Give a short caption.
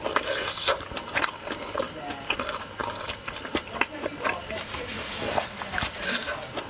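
Close-miked wet chewing of a juicy steamed pork momo with tomato achar: lip smacks and many sticky mouth clicks.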